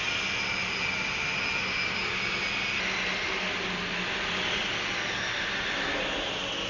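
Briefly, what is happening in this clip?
Handheld angle grinder cutting through the welds on the outside of a steel stator core to free its laminations: a steady high whine over the hiss of grinding. The pitch jumps a little at a few sudden breaks.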